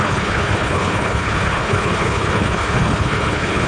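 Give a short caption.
Heavy diesel construction machinery running.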